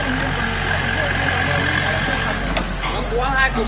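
Doosan excavator's diesel engine running steadily, with a higher steady whine over it that cuts off about two-thirds of the way in.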